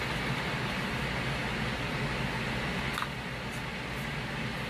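Steady fan-like hum and hiss of room noise, with one small click about three seconds in and a couple of fainter ticks after it.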